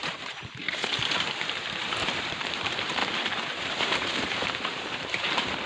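Footsteps through dry leaf litter and undergrowth: a dense crackling rustle of dry leaves and twigs that eases off near the end.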